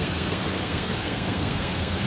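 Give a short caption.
Heavy rain pouring steadily onto banana plants and trees, an even, dense hiss of drops on leaves.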